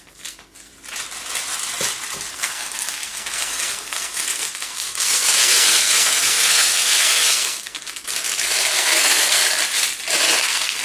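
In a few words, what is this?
plastic bag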